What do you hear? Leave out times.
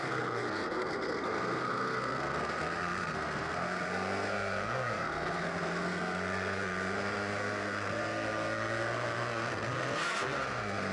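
Dirt bike engine being ridden off-road, revving up and down again and again as the rider works the throttle and gears.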